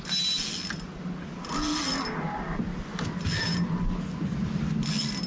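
Okuma Helios SX spinning reel being wound in four short spurts, about one and a half seconds apart, as a hooked squid is reeled in, over a low steady hum.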